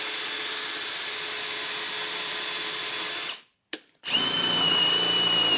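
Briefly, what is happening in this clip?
Hilti 22V brushless hammer drill's motor running with a steady whine while a 1 1/8-inch spade bit is drawn slowly back out of a hole in wood.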